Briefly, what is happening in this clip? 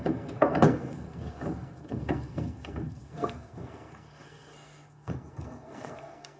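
Clunks, scrapes and rattles of heavy steel machine parts being handled as a chuck is fitted onto a dividing head on a lathe's cross slide.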